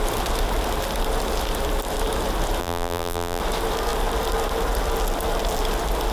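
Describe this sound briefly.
Seafood paella sizzling and bubbling in a steel pan over a wood fire, with small crackles from the burning wood.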